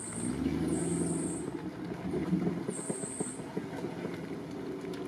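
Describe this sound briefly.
Jeep Grand Cherokee's engine revving unevenly under load as the SUV creeps forward through deep mud and water. Four short high-pitched squeals come over it.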